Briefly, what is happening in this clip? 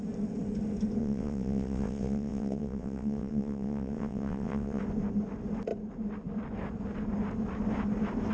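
Wind rushing over the microphone of a camera on a road bike ridden at speed, over a steady low hum.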